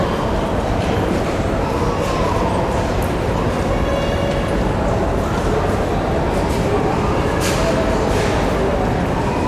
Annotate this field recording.
the city, the country & me: february 18, 2012